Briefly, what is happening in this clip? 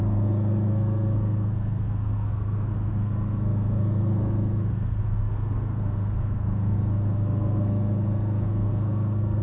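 Subaru WRX STI's turbocharged boxer four with an aftermarket Invidia exhaust, heard from inside the cabin: a steady low drone at autobahn cruising speed with tyre and wind noise.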